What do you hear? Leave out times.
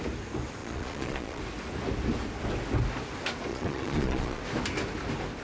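Steady rushing and rumbling noise inside a small racing sailboat's cabin.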